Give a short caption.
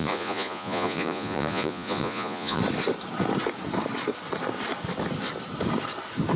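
Footsteps of a person walking over sandy, gravelly ground and grass: irregular crunching steps.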